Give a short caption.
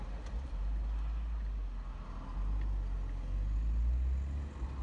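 Car moving slowly in motorway traffic, heard from inside the car: a loud, uneven low rumble of engine and road noise.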